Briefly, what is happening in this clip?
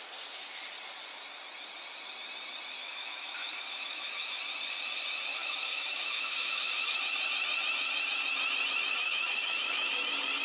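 Thameslink Class 700 (Siemens Desiro City) electric train running into the platform and slowing to a stop.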